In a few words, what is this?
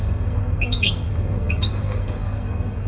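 goldfinch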